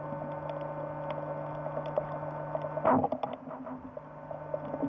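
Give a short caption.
Steady electrical hum with faint scattered clicks on the soundtrack of underwater spearfishing footage.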